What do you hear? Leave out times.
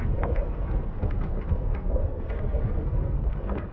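Mountain bike ride on a dry dirt trail: steady wind rumble on the microphone.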